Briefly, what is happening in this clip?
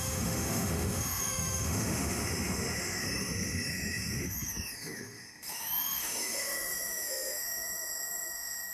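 Heavy-duty corded right-angle drill running at its high 1200 RPM setting, a worm (auger) bit boring through a wooden 2x4 stud. The motor whines loudly.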